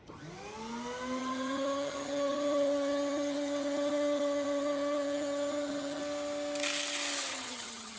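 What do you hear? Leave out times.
Dried corn cobs rattling and knocking against one another inside a spinning ribbed steel drum of a corn sheller, over a low electric motor hum.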